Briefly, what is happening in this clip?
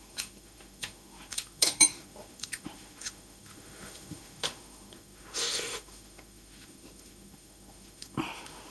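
Close-miked chewing of a mouthful of rice and sardines in tomato sauce, eaten by hand: irregular wet mouth smacks and clicks, over a faint steady low hum.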